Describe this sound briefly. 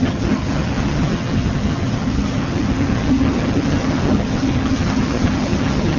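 Motorized watercraft running steadily over the ocean: a steady low hum with rushing water and wind buffeting the microphone.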